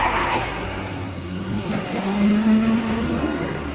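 A car driving past on the street, its engine hum swelling about halfway through and then fading.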